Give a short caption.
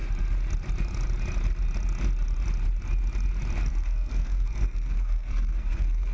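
Steady wind rush and motorcycle engine noise at cruising speed, picked up by a camera mounted behind the bike's windshield.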